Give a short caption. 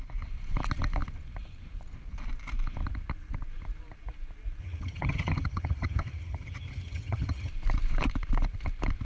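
Mountain bike rolling over a bumpy dirt trail: steady low tyre and wind rumble on the camera, broken by frequent sharp knocks and rattles from the bike as it hits bumps.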